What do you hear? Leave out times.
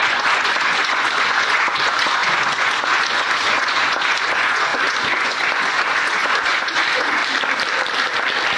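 Theatre audience applauding steadily and loudly for the cast's bows.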